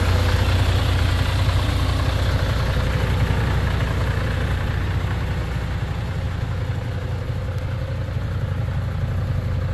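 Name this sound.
truck engine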